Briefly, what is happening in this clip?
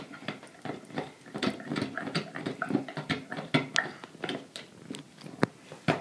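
Dog chewing on a bone: irregular, rapid crunching and gnawing clicks as her teeth work the bone.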